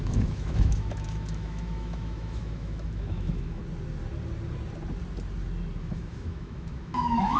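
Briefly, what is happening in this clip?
Steady low rumble of a car driving through city streets.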